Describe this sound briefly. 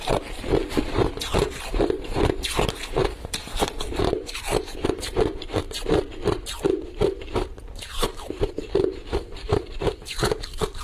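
Crushed ice being chewed close to the microphone.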